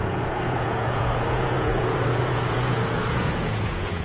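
A vehicle engine running steadily, with rushing wind noise on the microphone.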